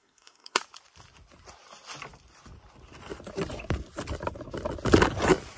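Irregular rustling and crackling of dry leaves and bamboo as someone moves through a bamboo thicket, with a sharp snap about half a second in and louder rustling near the end.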